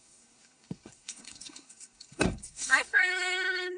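Keys jangling and a dull thump inside a car, then near the end a woman's voice holding one long, steady note, like a sung "oooh".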